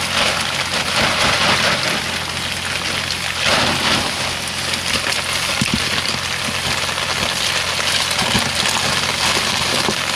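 Steady heavy rain falling, with irregular rustling and knocks of gear being stuffed into a backpack.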